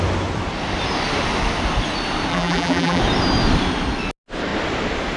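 Wind buffeting the microphone over the wash of sea surf, a steady rushing noise with a low rumble. The sound drops out for a moment about three-quarters of the way through.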